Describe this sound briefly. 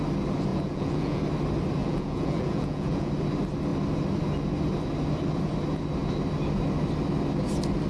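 Airbus A320 cabin noise heard beside the wing: the jet engines running steadily at ground idle, a low even hum and rush.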